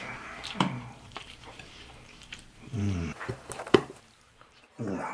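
A man eating pizza greedily, with wet chewing and biting sounds and several low grunts between bites; the longest is a falling groan about two and a half seconds in. A sharp click from the mouth comes about three and a half seconds in.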